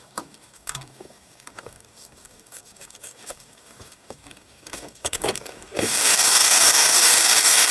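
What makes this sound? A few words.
power tool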